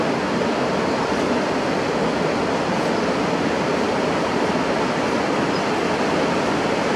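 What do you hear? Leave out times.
Steady rush of river water pouring over small rapids, continuous and unbroken.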